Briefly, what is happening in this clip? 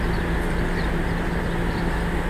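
Outdoor city street ambience: a steady low hum of traffic and engines, with faint, scattered bird chirps.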